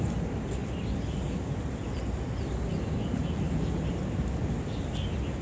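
Outdoor street ambience: a steady low rumble with faint high chirps now and then and a few light clicks.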